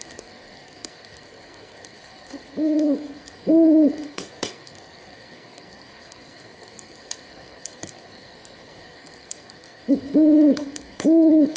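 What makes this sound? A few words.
owl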